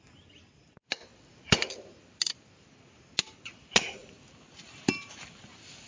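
A hammer strikes a metal drift set in the eye of a power steering cylinder's rod end: about six sharp, irregularly spaced metal-on-metal blows. The last blow rings briefly.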